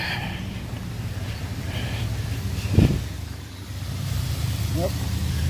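Car traffic on a wet street: a steady low engine and road rumble that grows slowly louder near the end, with a single thump about two and a half seconds in.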